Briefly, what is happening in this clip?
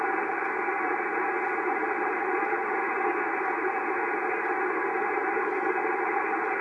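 Steady hiss of static from a shortwave receiver's speaker, monitoring the homebuilt 40-meter tube receiver's IF output. The sound is narrow and muffled, as through the receiver's filter, with faint steady tones in the noise.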